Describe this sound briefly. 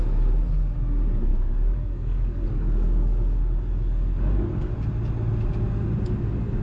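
Farm tractor engine running steadily with a low hum.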